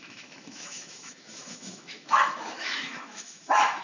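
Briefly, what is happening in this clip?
Dog making short, sharp sounds: a couple of soft hissy huffs.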